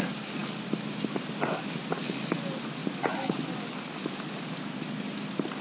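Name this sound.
fishing reel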